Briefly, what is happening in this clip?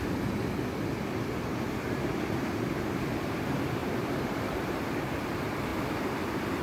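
Sea surf washing in a steady rush, with wind buffeting the microphone; the noise swells a little now and then as waves come through.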